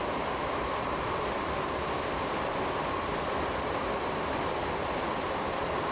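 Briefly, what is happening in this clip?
Singapore MRT train running, heard from inside the carriage: a steady, even drone of wheels on rail and traction motors.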